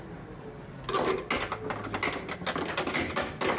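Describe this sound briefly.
A key rattling and clicking in a door lock, with the handle jiggled.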